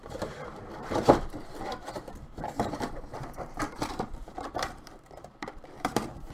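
A clear plastic helmet display case and a cardboard box being handled on a tabletop: irregular rustling and light knocks, with one sharp knock about a second in.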